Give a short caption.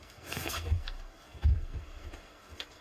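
Hand-screwdriver work and parts handling on the housing of an old Makita beam planer.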